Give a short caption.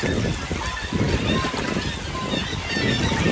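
A large flock of seabirds calling over one another in many short, overlapping honking cries, over a heavy low rumbling noise.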